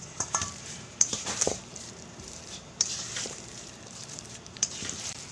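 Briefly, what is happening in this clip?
A spatula folding and pressing thick chocolate chip cookie dough in a metal mixing bowl: irregular scrapes and squishes, with light clicks of the spatula against the bowl.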